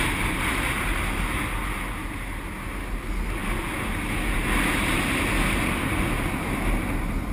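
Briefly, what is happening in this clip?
Steady rush of air over a GoPro's microphone as a paraglider flies.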